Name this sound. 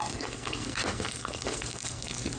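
chewing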